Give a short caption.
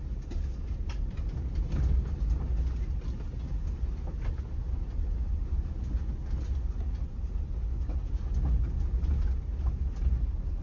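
Ford Bronco driving: a steady low rumble of road and engine noise, with scattered light clicks and rattles.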